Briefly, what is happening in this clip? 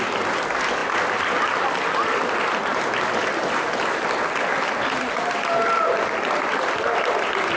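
Audience applauding.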